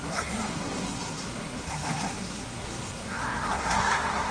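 Wild turkey gobbler gobbling: one full rattling gobble about three seconds in, lasting about a second, with shorter gobble-like calls earlier. Small songbirds chirp briefly.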